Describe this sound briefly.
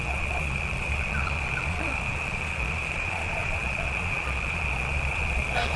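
Outdoor ambience: scattered short bird chirps over a steady high-pitched whine and low wind rumble.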